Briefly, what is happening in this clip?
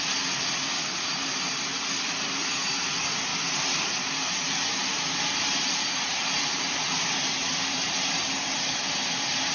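Aérospatiale SA341 Gazelle helicopter's Turbomeca Astazou turboshaft running steadily on the ground, a loud, even engine noise with a steady high-pitched turbine whine.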